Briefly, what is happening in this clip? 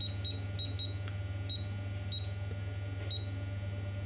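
Futaba T8FG radio-control transmitter beeping at each key press and step of its menu dial.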